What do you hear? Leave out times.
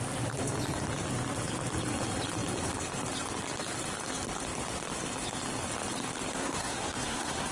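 Steady rain falling and pattering on surfaces, with many close drops ticking.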